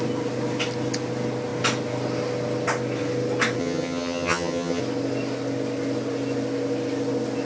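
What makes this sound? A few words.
hum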